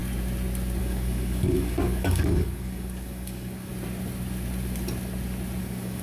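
Metal tongs and a glass pot lid clattering and clinking as the lid is set down, in a short cluster about one to two seconds in, over a steady low hum.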